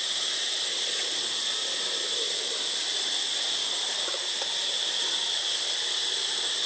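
Steady, high-pitched insect chorus from the surrounding trees, an even unbroken drone with no pauses.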